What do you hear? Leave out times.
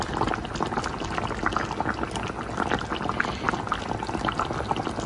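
Fish-head moong dal boiling hard in a large aluminium pot, a dense bubbling and popping.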